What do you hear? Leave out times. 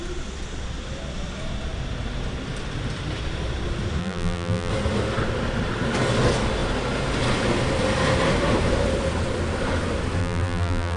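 Street traffic on a wet road.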